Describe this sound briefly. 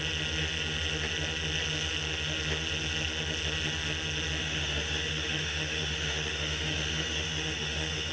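A DJI S800 Evo hexacopter's electric motors and propellers running steadily in flight, picked up by the camera mounted on the craft: a loud, even buzz made of several steady tones over a hiss.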